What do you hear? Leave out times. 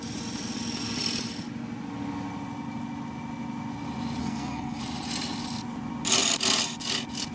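Wood lathe running with a steady motor hum while a hand-held turning tool cuts a spinning maple-and-epoxy resin blank.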